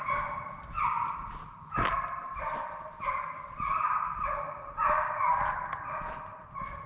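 Hunting hounds baying on a deer chase, long drawn-out bawls from several dogs overlapping one after another, with one sharp crack about one and a half seconds in.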